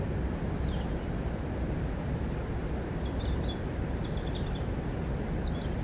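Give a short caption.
River water running steadily over a stony bed, with short high bird chirps scattered through it.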